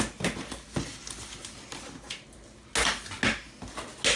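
A cardboard Priority Mail box being opened by hand: a few light clicks and rustles, then three sharp snaps in the last second and a half as the flaps are pried apart.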